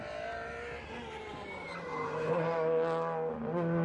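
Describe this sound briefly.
Rally car engine approaching at high revs.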